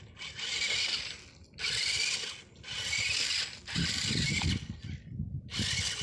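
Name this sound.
toy tractor motor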